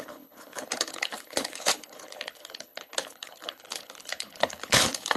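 Scissors snipping through stiff clear plastic blister packaging, the plastic crinkling and crackling in quick irregular clicks, with a louder crackle near the end.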